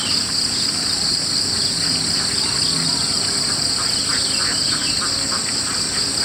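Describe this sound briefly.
A steady, shrill chorus of insects, pulsing finely without a break.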